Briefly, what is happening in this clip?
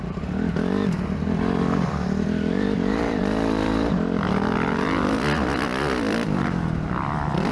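Dirt bike engine ridden hard on a motocross track, heard from the rider's helmet. Its pitch rises and falls again and again as the throttle opens and closes.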